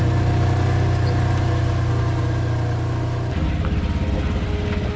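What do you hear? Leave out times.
Polaris RZR side-by-side engine running with a steady drone, heard from inside the cab.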